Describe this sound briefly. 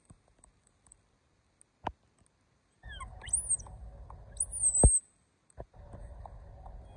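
Young macaques giving high, thin squeaking calls that sweep upward in pitch, in three short bouts.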